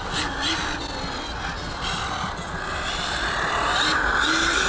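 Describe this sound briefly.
Brushless electric motor of a ZD Racing 08425 1/8-scale RC buggy whining while driving, its pitch rising and falling with the throttle.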